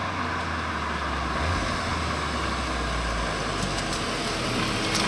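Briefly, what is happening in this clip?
The 2021 Audi S3 Sportback's 2.0-litre turbocharged four-cylinder petrol engine in a string of drive-bys, the engine note rising and falling as the car drives past again and again.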